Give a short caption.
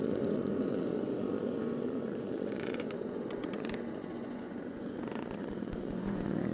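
Two-stroke motorcycle engines, Yamaha RX-King type, idling and being revved among a group of bikes.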